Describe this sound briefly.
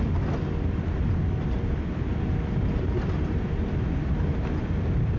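Steady low rumble and hum inside the cabin of a Boeing 787-8 airliner on the ground after landing.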